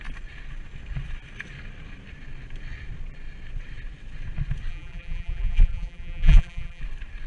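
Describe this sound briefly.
Mountain bike being ridden along a dirt singletrack, heard from a camera on the rider: wind rumbling on the microphone under a steady hiss of tyres and drivetrain.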